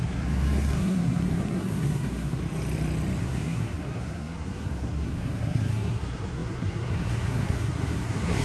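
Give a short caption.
Street traffic of motorbikes and cars driving past.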